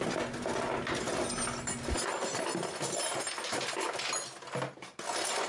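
Hand tools and small metal hardware poured from a plastic bin into a plywood drawer: a continuous jumble of clinks, clatters and knocks. A low hum underneath stops about two seconds in.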